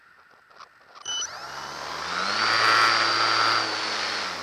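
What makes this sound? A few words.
model plane motor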